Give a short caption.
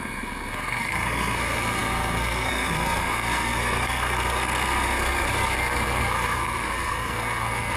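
Racing kart's engine running under way, heard from on board the kart.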